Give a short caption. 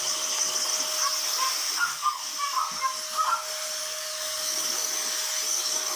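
Hose-type pet blow dryer blowing steadily on a freshly bathed, shaved dog, a loud rushing air noise with a steady hum. Short high chirps break through it here and there.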